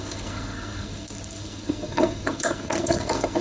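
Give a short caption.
Small metal screws clicking and tapping against a plastic carriage plate as they are handled and set in place.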